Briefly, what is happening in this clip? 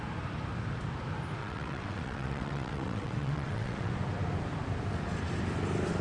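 Street traffic.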